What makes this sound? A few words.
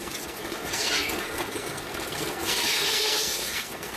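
wood lathe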